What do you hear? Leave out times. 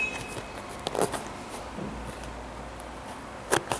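Fingers handling a sneaker close to the microphone, pressing and tapping its leather and woven upper.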